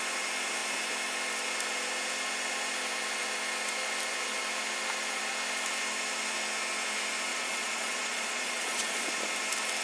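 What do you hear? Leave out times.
Steady background hiss and hum, with a few faint rustles and taps of plastic stencil film being peeled from its backing and pressed onto a book's page edges.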